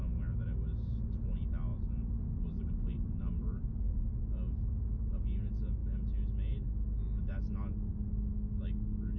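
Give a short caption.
Inside the cabin of a BMW M2 Competition cruising at a steady speed: a constant low drone from its twin-turbo straight-six and road noise, under people talking.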